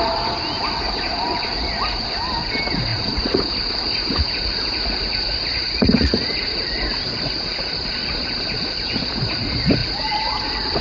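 Tropical forest ambience: a steady, shrill insect drone of crickets or cicadas runs throughout, with scattered whistling animal calls that come thickest at the start and again near the end. A few short knocks are heard, the loudest about five and a half seconds in.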